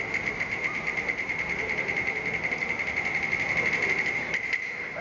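Cantonese opera stage percussion: a fast, even roll of about eight strokes a second on a small high-pitched ringing percussion instrument, which stops about five seconds in.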